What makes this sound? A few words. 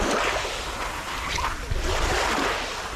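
sea waves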